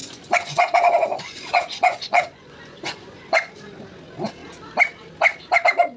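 A dog barking repeatedly: a dozen or so short, sharp barks in quick irregular runs, with a brief pause in the middle.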